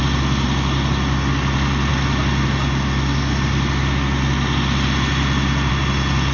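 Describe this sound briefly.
Engine of a water well drilling rig running steadily at low speed.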